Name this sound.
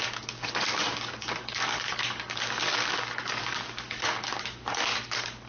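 plastic bag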